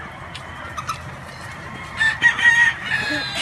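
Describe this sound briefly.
Roosters crowing in a flock of free-range chickens.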